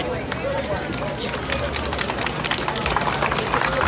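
Crowd chatter: several indistinct voices talking over a steady murmur, with scattered small clicks.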